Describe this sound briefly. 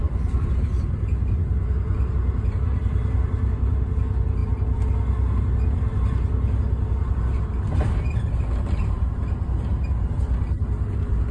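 Double-decker bus in motion, heard from its upper deck.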